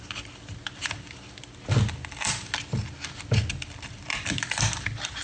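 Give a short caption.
The glued-in battery of a MacBook Pro Retina 13-inch A1502 being pried out of its case: adhesive tearing and crackling in short spells, with scattered clicks and scrapes.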